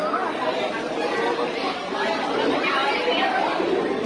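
Group chatter: several people talking over one another at once, with no single voice standing out.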